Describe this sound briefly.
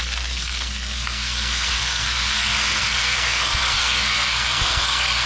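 Cajun sauce poured into a hot stainless-steel pan of Dungeness crab, sausage and potatoes, sizzling.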